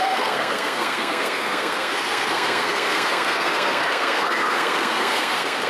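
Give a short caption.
Small waves breaking and washing up on a sandy beach: a steady rushing surf that swells and eases as each wave comes in.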